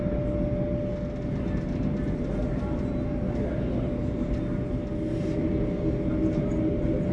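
Cabin noise inside a Boeing 737-800: a steady low rumble with a constant mid-pitched hum.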